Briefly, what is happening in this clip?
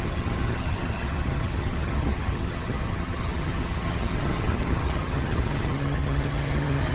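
Toyota Corolla driving on a wet highway, heard from inside the cabin: a steady engine hum over constant tyre noise on the rain-soaked road.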